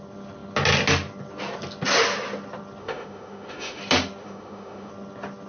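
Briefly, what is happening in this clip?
Nanoleaf Elements wood-look hexagonal light panels being handled on a wooden tabletop.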